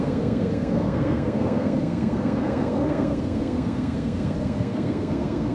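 Steady low roar of distant F-16 jet engines, with wind buffeting the microphone.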